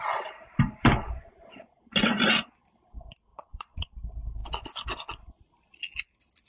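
Oven-baked toast sticks, dried crisp right through, snapping and crackling as they are broken by hand: a string of short dry crunches. There are a couple of sharp knocks about a second in.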